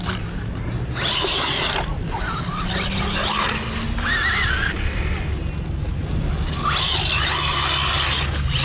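Xinlehong Q901 1/16-scale RC monster truck driving on sand: its electric motor and gears whir with a slowly rising pitch. It surges louder twice, about a second in and again about six and a half seconds in.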